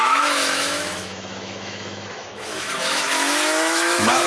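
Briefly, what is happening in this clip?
BMW E36 coupe drifting.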